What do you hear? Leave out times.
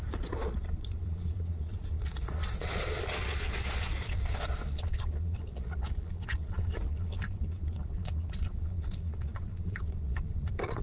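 A person chewing a big mouthful of cheeseburger on a toasted bun close to the microphone: wet crunching with many small mouth clicks, over a steady low hum.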